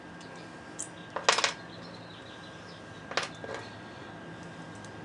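Small metal tool or screw clattering down onto a wooden workbench. A light click comes about a second in, the louder clatter about one and a half seconds in, and a shorter clink about three and a half seconds in.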